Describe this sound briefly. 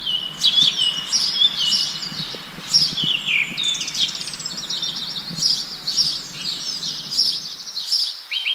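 Birds singing in woodland.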